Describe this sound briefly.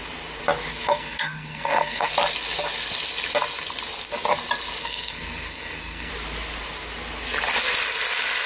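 Onions and whole spices frying in oil in an aluminium pot, with a steady sizzle throughout. In two spells a metal spoon stirs, clicking and scraping against the pot.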